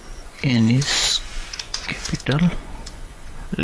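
A man's short voiced sounds, hesitation-like, with speech starting near the end and a few faint computer keyboard clicks in between.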